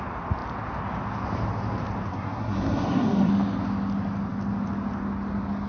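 Street traffic: a passing vehicle's engine hum swells to a peak about three and a half seconds in and then eases off, over the steady tap of footsteps on a concrete sidewalk. One sharp click about half a second in.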